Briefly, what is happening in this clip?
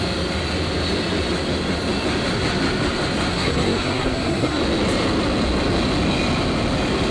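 Freight cars of a passing CSX freight train (covered hoppers, a gondola and boxcars) rolling by: a steady rumble and rattle of steel wheels on the rails.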